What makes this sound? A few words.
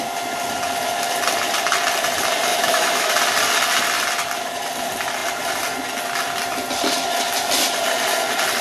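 seed cleaner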